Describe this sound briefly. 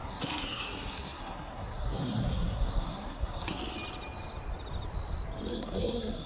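A person snoring slowly and deeply.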